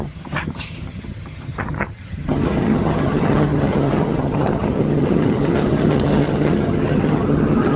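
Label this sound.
subway train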